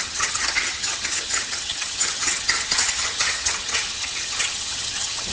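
Cubes of salmon sizzling and crackling as they fry in a nonstick frying pan: a steady hiss full of fine crackles.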